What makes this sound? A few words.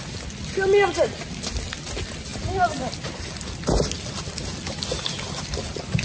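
child voice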